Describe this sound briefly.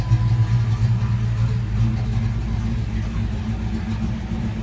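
1969 Dodge Coronet Super Bee's V8 idling steadily.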